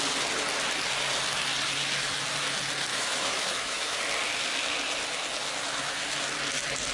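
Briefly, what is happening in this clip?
N-gauge model train running along the track, its small wheels giving a steady dense rattle on the rails over a faint motor hum, heard from a camera riding on the train itself.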